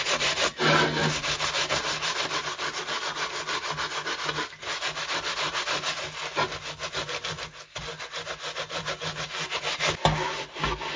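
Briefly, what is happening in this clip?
Stiff-bristled brush scrubbing rusty steel scissors in soapy water, in rapid, even back-and-forth strokes.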